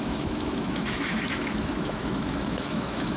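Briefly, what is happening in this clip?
Steady low rumble of restaurant kitchen equipment, with scattered clicks and taps of utensils as shawarma wraps are assembled and rolled.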